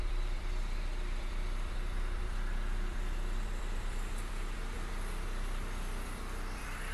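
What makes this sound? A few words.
truck engine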